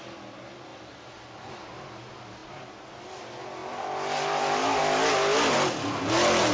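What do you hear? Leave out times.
Dirt late model race car with a 602 crate V8 lapping a dirt oval, its engine revving through the turns.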